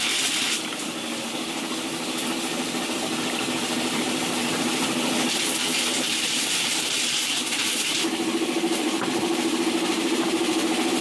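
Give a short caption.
Cooking sounds: a metal ladle and utensils clinking and scraping against a pot and ceramic bowls, with stretches of hissing as hot broth is poured.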